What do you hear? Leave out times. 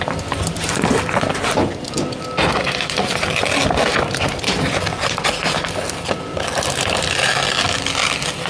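Paper application tape and vinyl backing sheet being rubbed down and peeled off a glass fridge door by hand.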